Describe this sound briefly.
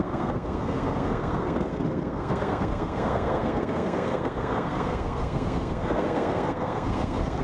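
Steady wind rush over the microphone of a camera on a motorcycle riding at highway speed, with the bike's engine and tyre noise blended underneath.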